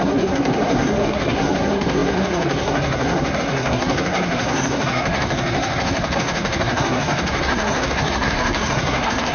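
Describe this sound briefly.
Steam road vehicle running at a steady, unbroken level, with a dense mechanical noise and a few steady low tones underneath.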